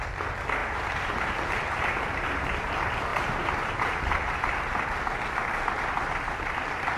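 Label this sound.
audience applause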